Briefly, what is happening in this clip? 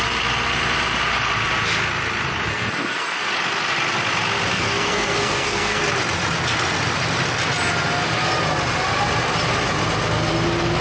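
John Deere 6190R tractor's diesel engine running steadily as the tractor drives past pulling a grain trailer, with a few faint clicks.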